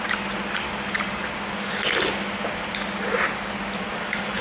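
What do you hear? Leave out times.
Eating sounds of noodle soup: a metal spoon clicking against a stainless steel bowl, with sips and chewing.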